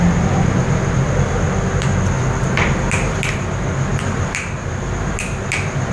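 A series of about nine sharp, irregularly spaced clicks in the second half, over a faint steady high-pitched tone.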